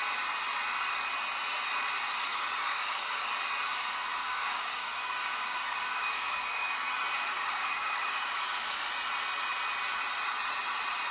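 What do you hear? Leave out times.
Handheld hot-air blower running steadily over freshly screen-printed ink on a T-shirt, drying it. It makes an even rush of air with a faint steady whine.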